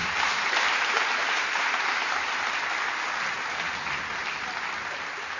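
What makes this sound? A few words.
audience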